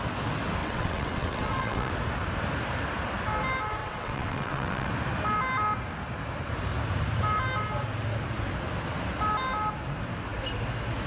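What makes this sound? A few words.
ambulance siren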